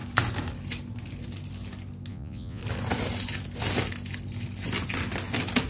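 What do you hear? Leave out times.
Light material crinkling and rustling as it is handled.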